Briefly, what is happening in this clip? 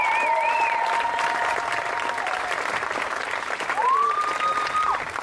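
Theatre audience applauding, a dense clatter of many hands clapping.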